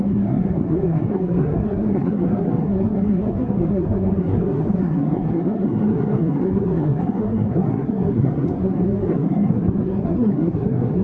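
Steady, deep cabin roar of an Airbus A340-600's Rolls-Royce Trent 500 engines and rushing airflow as the jet climbs after takeoff, with a steady low hum under it.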